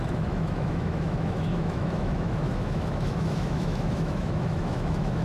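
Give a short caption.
Boeing 747-400 cabin noise in cruise: a steady low drone of engines and airflow that does not change.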